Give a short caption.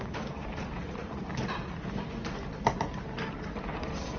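Irregular small clicks and taps of tableware and eating, with a wet, dripping quality.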